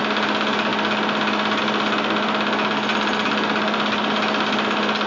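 Movie projector running steadily, a rapid even clatter over a constant low hum.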